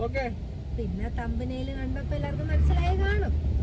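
Conversation inside a moving car over the steady low rumble of road and engine noise, which swells louder for about a second near three seconds in.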